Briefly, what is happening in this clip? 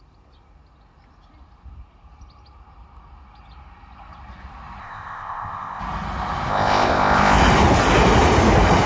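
Class 156 diesel multiple unit approaching and passing the level crossing.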